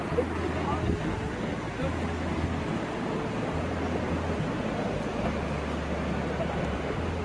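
Steady rushing of the Urubamba River's white-water rapids, a continuous even roar of water over rocks.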